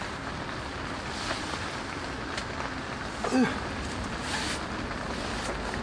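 Heavy rain falling steadily on a camping shelter, an even hiss with a few drip-like ticks. A short falling-pitched call sounds once a little past halfway.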